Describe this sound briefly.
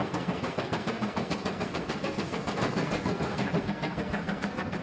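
GWR 5101-class 2-6-2 prairie tank locomotive No. 4160 working a passenger train under steam: a rapid, even run of chimney exhaust beats with the clatter of wheels on rail joints.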